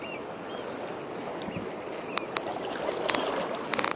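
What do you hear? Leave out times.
Kayak paddle splashing through choppy water.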